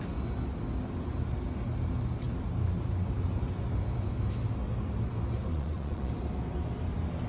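Steady low outdoor rumble, with a couple of faint clicks about a quarter second and two and a half seconds in.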